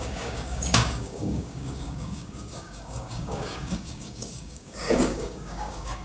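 Coloured pencil scratching faintly on paper as an area is coloured in. A sharp tick about a second in, and two brief louder sounds, one past the middle and one near the end.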